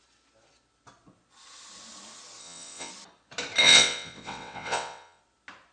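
Tap water running for a couple of seconds while a white ceramic plate is rinsed. Then the plate clatters and rings as it is handled and set into a plastic dish rack. The clatter is loudest about three and a half seconds in, with lighter knocks after it.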